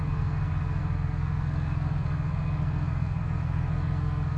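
Massey Ferguson 7724S tractor's six-cylinder diesel engine idling steadily, a constant deep hum.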